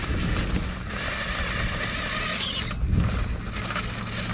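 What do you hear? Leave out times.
Electric 550 Axe motor and gear drivetrain of a 1/10-scale Element Enduro Trailwalker RC rock crawler whirring, rising and falling with the throttle as the truck crawls over rocks, with a few sharp knocks of tyres and chassis against stone.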